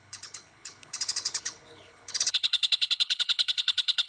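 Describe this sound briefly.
Recording of fighting house sparrows and Oriental dollarbird calls.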